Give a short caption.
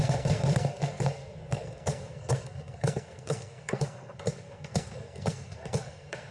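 Running footsteps with the wearer's gear bouncing.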